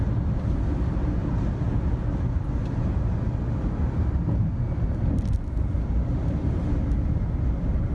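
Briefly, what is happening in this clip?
Road and engine noise heard from inside a moving car.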